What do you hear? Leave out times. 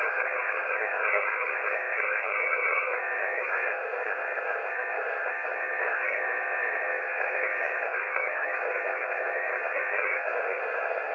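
Steady static hiss from a CB radio receiver on the 27 MHz band between transmissions, with no voice on the channel. The hiss is confined to a narrow, telephone-like pitch range.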